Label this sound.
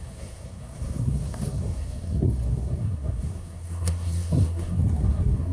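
hum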